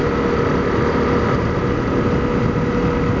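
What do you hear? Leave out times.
Honda CRF250L single-cylinder four-stroke engine running steadily at road speed, heard under heavy wind rush on a helmet-mounted microphone.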